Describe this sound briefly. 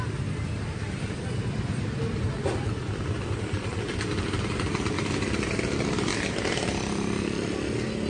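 Motorcycle engines running steadily in street traffic.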